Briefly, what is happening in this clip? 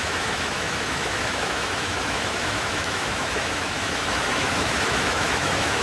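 Shallow mountain stream running over rocks and a small cascade.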